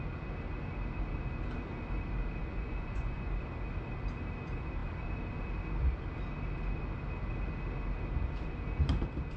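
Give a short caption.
Steady noise of a commercial kitchen's ventilation and equipment running.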